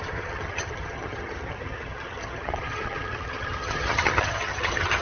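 Riding noise from an e-scooter moving along a city street: a steady, heavy low rumble of wind and wheels on the microphone. Faint voices of passers-by come in about three and a half seconds in.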